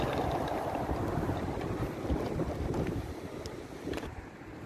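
The small plastic wheels of a Henry vacuum cleaner rattling and rumbling over brick paving as it is dragged along by its hose, with wind buffeting the microphone. The rumble eases a little about four seconds in.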